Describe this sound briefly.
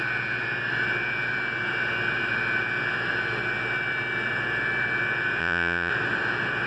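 Centrifugal water chiller plant running under load: a steady loud drone with a low hum and a high steady compressor whine.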